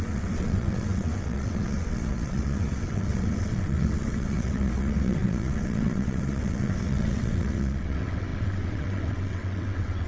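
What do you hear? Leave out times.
Steady running rumble of a moving train heard from inside a passenger coach, the wheels rolling on the rails.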